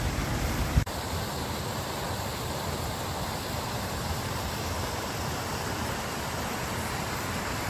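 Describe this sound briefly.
Rushing water of a shallow rocky stream and its small cascade.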